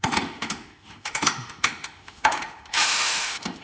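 Ratchet wrench with a socket tightening the exhaust nuts on a Kohler KT735 twin-cylinder engine's head, clicking in several short bursts, the longest about three seconds in.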